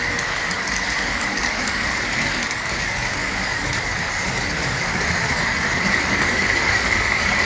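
Bachmann HO-scale EMD F7 model locomotive running under load with a long train of freight cars: a faint, steady whir and hiss of its motor and the wheels on the track, growing slightly louder near the end.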